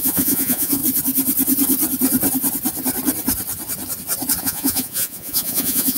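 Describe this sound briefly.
Prismacolor magenta (PC930) colored pencil shading back and forth on notebook paper.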